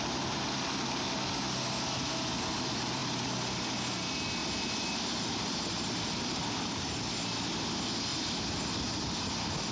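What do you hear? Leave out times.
Helicopter running on the ground after landing, its turbine engine and turning rotor making a loud, steady noise.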